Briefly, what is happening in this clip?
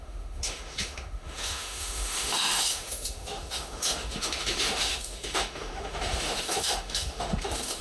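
A vacuum cleaner's dust bin being emptied onto carpet: plastic beads, sequins, coins and gritty debris rustling and clinking as they spill out.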